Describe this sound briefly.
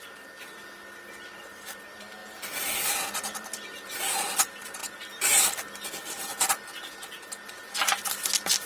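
Sandpaper being handled: rustling and scraping strokes as the sheet is scored with a utility knife along a wooden strip and folded by hand, with small clicks.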